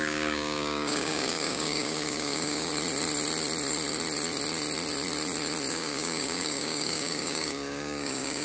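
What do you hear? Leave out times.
Pneumatic hand machine (air carving hammer) fitted with a carbide cup chisel, running with a steady rapid buzz as it pecks the surface of granite.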